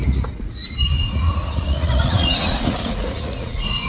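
Radio-controlled HSP Wolverine Pro monster truck running across grass, heard over a steady low rumble, with birds chirping now and then.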